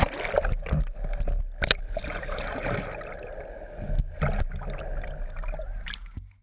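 Water gurgling and sloshing around a camera held underwater, with scattered sharp knocks and splashes; the sound cuts off suddenly near the end.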